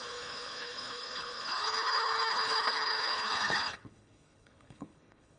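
Electric drill with a #36 bit boring into the plastic shell of a headset ear cup: a steady motor whine that gets louder about one and a half seconds in, then stops abruptly about three and a half seconds in, followed by a few faint clicks.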